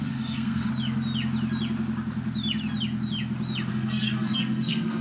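A small engine running steadily with an even, fast pulse, and over it repeated short, high peeps of chicks, each falling in pitch and often coming in twos or threes.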